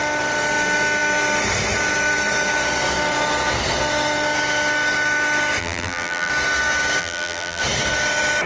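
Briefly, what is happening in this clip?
CNC router spindle carving wood.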